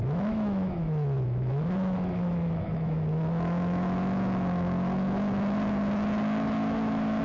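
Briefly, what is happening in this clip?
Coventry Climax FWA four-cylinder engine of an Elva MkIV sports racer heard on board at racing speed.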